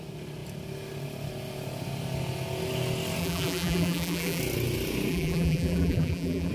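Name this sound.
vehicle engine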